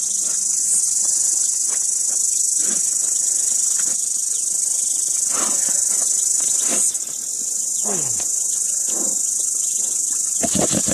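Steady, high-pitched insect chorus, with a few faint short calls over it. Near the end a pig snuffles right up at the microphone, and the insect chorus then cuts off suddenly.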